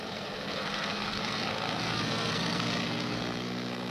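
Single-engine propeller aircraft's radial piston engine running steadily, a little louder and higher in pitch from about two seconds in.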